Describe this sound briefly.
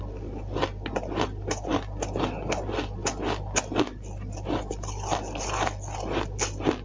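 Soft white ice being chewed: a rapid, irregular run of crisp crunches.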